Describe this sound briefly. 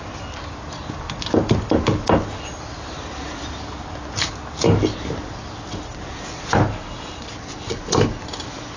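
Cylinder barrel of a Kawasaki KF100 engine being worked loose and lifted off its studs by hand.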